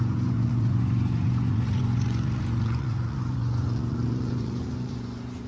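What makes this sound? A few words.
engine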